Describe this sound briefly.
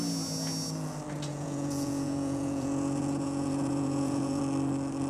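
Bus engine and air compressor running as the bus drives, a steady pitched drone.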